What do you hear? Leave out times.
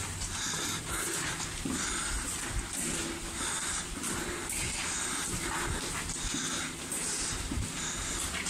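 A person walking: soft, irregular footsteps with heavy breathing, heard in a tunnel.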